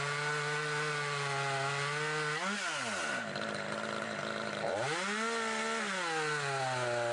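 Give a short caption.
Husqvarna T540 top-handle chainsaw running at high revs while cutting through a log. Its pitch wavers under load and sags and recovers a few times.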